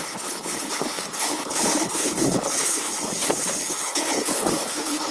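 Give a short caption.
Wood lathe spinning a vase-shaped wooden blank while a hand-held turning tool cuts and scrapes it: a continuous rough scraping hiss, broken by several brief gaps as the tool is eased off.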